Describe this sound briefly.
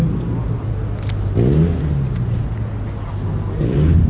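Diesel coach engines running with a steady low rumble.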